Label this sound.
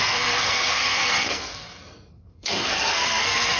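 motorcycle starter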